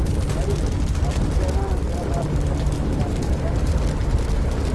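A loud, steady low rumble around a large blazing fire, with people's voices calling in the background.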